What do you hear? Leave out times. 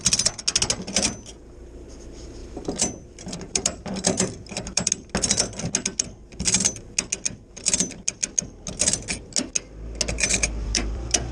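Orange nylon ratchet strap being tightened. The webbing is first pulled and rubbed through with a few swishing drags.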